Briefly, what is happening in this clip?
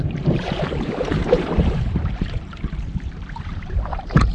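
Canoe paddle strokes in river water, the blade splashing and dripping, with wind rumbling on the microphone and a few short knocks.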